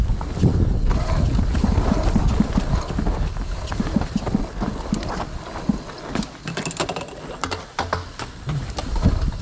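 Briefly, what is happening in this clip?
Mountain bike riding down a rough dirt trail: the tyres crunch and the bike clatters and rattles over the bumps, with wind buffeting the microphone.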